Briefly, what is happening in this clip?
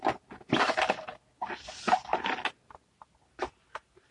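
The zipper of a Zhiyun Smooth Q gimbal's hard-shell carrying case being unzipped in a run of pulls around the case.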